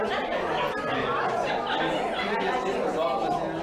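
Many people chatting at once in a large room, overlapping voices with no single voice standing out.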